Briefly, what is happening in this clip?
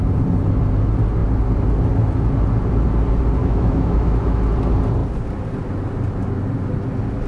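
Daihatsu Wake kei car driving: a steady low engine and road rumble that changes abruptly in character a few times.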